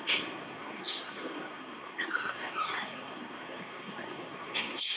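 Newborn macaque infant crying with thin high-pitched calls: a couple of short squeaks, a run of falling chirps in the middle, and the loudest cries near the end. The crying of a baby calling for its mother.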